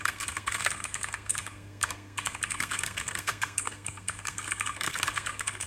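Typing on a computer keyboard: a quick run of key clicks, a short pause about two seconds in, then a second longer run of typing.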